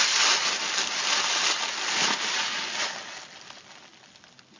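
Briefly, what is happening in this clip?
Packaging for a boxed bottle of perfume being handled and opened: a few light taps and clicks.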